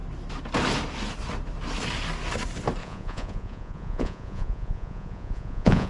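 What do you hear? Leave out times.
A series of knocks and clunks from things being handled.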